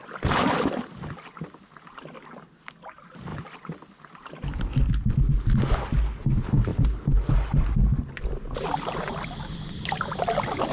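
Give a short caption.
Water and paddle sounds from a stand-up paddleboard being launched and paddled.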